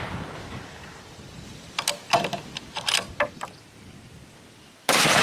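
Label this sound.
rifle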